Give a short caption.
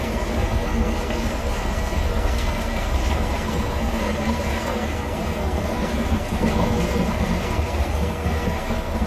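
Aquarium filter running: a steady trickle and wash of circulating water with a faint constant hum.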